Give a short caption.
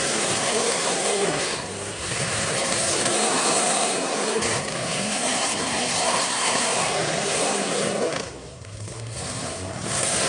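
Demolition derby cars' engines revving hard through open header pipes, pitch climbing and falling over and over as the cars accelerate and push into each other, with a few engines running at once.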